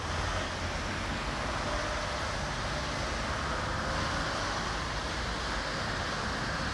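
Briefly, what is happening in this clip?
Road traffic passing on a snowy, wet road.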